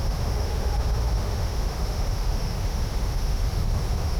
Ascolto il tuo cuore, città, I listen to your heart, city. Several chapters **SCROLL DOWN FOR ALL RECORDINGS** - Terrace August 19th afternoon in the time of COVID19 Soundscape
"Terrace August 19th afternoon in the time of COVID19" Soundscape
Chapter CXXVI of Ascolto il tuo cuore, città. I listen to your heart, city
Wednesday, August 19th, 2020. Fixed position on an internal terrace at San Salvario district Turin five months and nine days after the first soundwalk (March 10th) during the night of closure by the law of all the public places due to the epidemic of COVID19.
Start at 2:35 p.m. end at 3:15 p.m. duration of recording 40'00''
Go to Chapter CXXIV for similar situation.